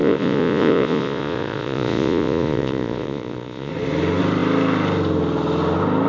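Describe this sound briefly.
Porsche 718 Cayman's turbocharged flat-four engine revved up and down repeatedly through its sport exhaust at standstill.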